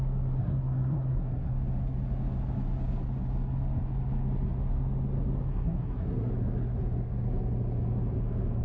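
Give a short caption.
Cab-interior sound of a 1949 Chevy 3100 pickup under way: its first-generation small-block V8 holds a steady low drone over road noise.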